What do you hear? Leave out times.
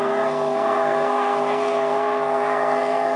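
Racing hydroplane's engine running at speed, one even, unchanging pitch throughout.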